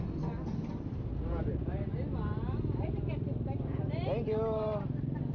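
Voices talking in the background over a steady low engine rumble of motor traffic close by.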